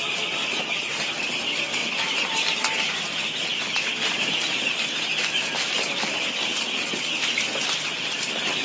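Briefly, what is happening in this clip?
Used poultry husk litter being shaken in a hand-held mesh net sieve: a continuous rustling of husks with many fine ticks as particles sift through the mesh onto the pile. A steady high-pitched hiss runs underneath.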